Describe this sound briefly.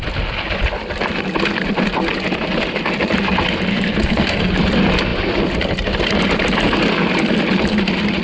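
2014 Giant Trance 3 full-suspension mountain bike riding a rocky trail: a continuous crunch and rattle of tyres over gravel and rock, with many small knocks and clatters from the bike.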